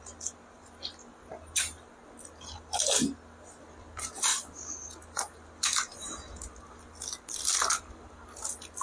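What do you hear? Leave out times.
Pani puri being eaten: crisp puri shells crunching and being chewed in quick, irregular crackles.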